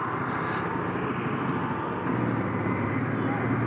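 Motorcycle riding along in traffic, a steady mix of engine running and wind rush on the microphone, getting a little louder just past halfway.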